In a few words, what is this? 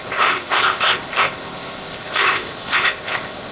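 metal bolts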